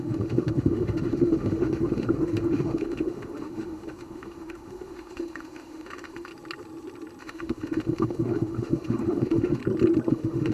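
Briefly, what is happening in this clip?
Scuba diver's breathing underwater, heard through the camera housing.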